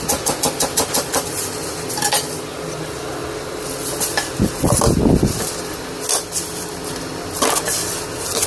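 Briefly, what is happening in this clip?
Kitchen knife chopping on a thick wooden chopping block: many sharp strikes in quick, irregular runs as fresh turmeric, galangal and ginger are diced small.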